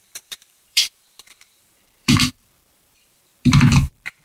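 A plastic mailer bag being handled and slit open with a knife: scattered light clicks and taps, with two short louder rustles about two seconds in and near the end.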